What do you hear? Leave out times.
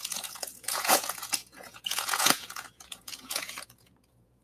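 Foil wrapper of a basketball trading card pack being torn open and crinkled by hand: crackly tearing with sharp snaps.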